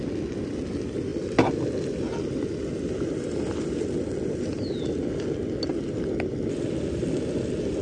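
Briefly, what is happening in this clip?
Vegetables sizzling in a frying pan on a camp stove, a steady frying hiss.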